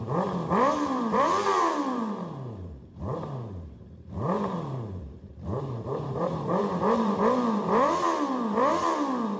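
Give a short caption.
Honda CB650R's inline-four engine, breathing through an aftermarket Drift Xaust full exhaust system, being revved in neutral in a quick series of throttle blips. Each blip rises and falls in pitch, and several come in rapid succession.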